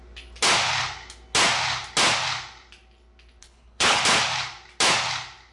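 CZ P-07 9 mm Luger pistol fired five times at an indoor range: three shots about a second apart, a pause of nearly two seconds, then two more a second apart, each shot trailing off over about half a second in the room.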